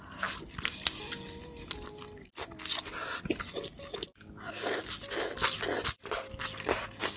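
Close-miked eating: crisp bites and crunching of fried food with wet chewing and squishing mouth sounds. The sound is cut into several short pieces with abrupt silent gaps between them.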